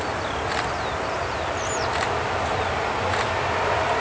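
Boeing 737-400's CFM56 jet engines idling as it taxis, heard faintly as a steady hiss with a thin whine, growing slightly louder toward the end. Small birds chirp briefly a few times over it.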